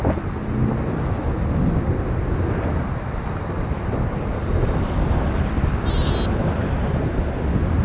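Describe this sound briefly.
Steady wind noise rushing and buffeting over the microphone of a camera carried by a paraglider pilot in flight.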